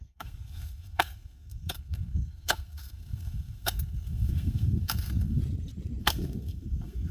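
Wood being chopped: a string of sharp strikes, roughly one a second, beginning just under half a second in, over a steady low rumble.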